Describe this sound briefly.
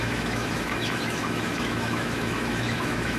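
Steady background hum and hiss, with a few faint light ticks scattered through it.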